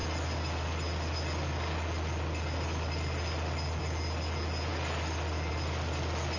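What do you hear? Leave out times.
Borewell drilling rig running flat out, its air compressor blowing water and air up out of the borehole in a steady gush, over a deep, constant engine drone with a thin high whine. The sound does not change.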